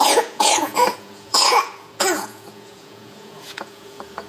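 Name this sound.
cough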